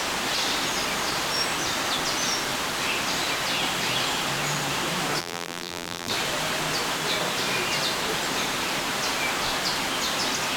Tropical House Cologne Zoo, Cologne, Germany - Tropical House Cologne Zoo
Record from inside the tropical house of Cologne Zoo /w Zoom H6 Black
8 March 2022, 12:30